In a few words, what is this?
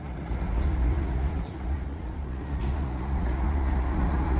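lorry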